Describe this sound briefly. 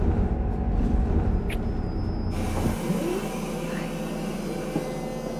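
Bus interior.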